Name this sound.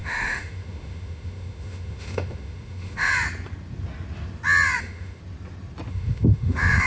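bird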